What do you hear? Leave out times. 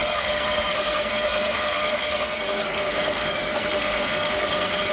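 Milling machine running with an end mill taking a facing cut across a metal bar in a vise: a steady motor whine over a hiss.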